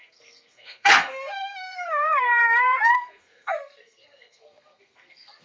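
A puppy gives a sharp bark-like onset about a second in that runs into a long howl, dipping in pitch and rising again at the end. A short falling yelp follows about half a second later.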